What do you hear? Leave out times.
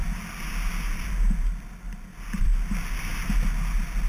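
Specialized Enduro Expert Carbon mountain bike riding fast down a dirt and gravel trail: steady tyre rolling noise and wind buffeting on the camera, broken by sharp knocks from bumps and jump landings.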